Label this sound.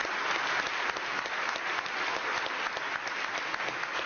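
applause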